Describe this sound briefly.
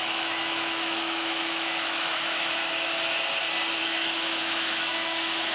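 Ninja Warrior Century 400 portable carpet extractor running steadily: an even vacuum-motor drone with a constant low hum.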